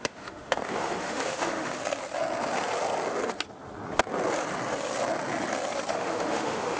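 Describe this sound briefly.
Skateboard wheels rolling on rough asphalt and concrete, with sharp clacks of the board snapping and landing.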